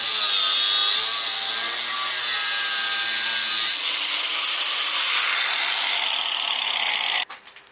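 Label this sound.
angle grinder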